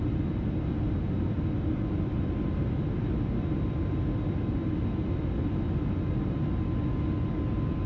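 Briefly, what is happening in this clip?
Cabin noise of a jet airliner climbing after takeoff, heard from a window seat beside the wing-mounted engine: a steady deep rumble of engine and rushing air, with a faint even hum above it.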